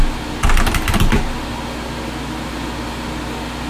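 Computer keyboard typing: one keystroke right at the start, then a quick run of about half a dozen keystrokes in the first second and a half.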